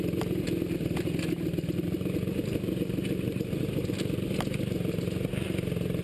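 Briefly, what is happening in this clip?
Dirt bike engine running under load, heard close from the bike itself, its pitch rising and falling as the throttle is worked over rough trail, with scattered knocks and rattles from the bike.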